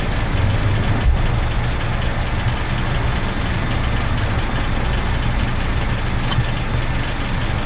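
Steady low background rumble, with a single thump about a second in and a faint click later on.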